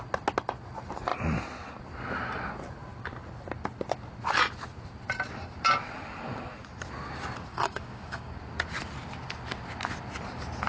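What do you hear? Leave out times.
Handling of a Zippo lighter's metal gift tin and its packaging: irregular light clicks, taps and scrapes as the tin lid comes off, the insert is handled and the lighter is lifted out.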